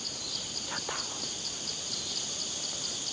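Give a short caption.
Jungle insect chorus.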